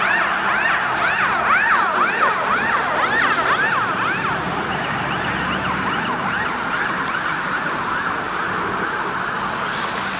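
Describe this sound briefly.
Sirens of several fire engines on an emergency run: fast rising-and-falling wails overlapping one another.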